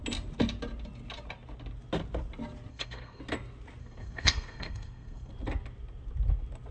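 Irregular light metallic clicks and scrapes as a lock ring is worked by hand onto a teck cable connector inside a metal electrical box, with one sharper click about four seconds in.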